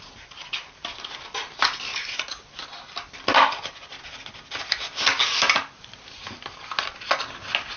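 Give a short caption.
Hands unboxing a smartphone: the cardboard box and its inner tray and accessory sleeve sliding, tapping and rustling.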